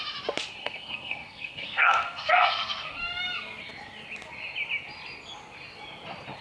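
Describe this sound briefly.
Animal calls.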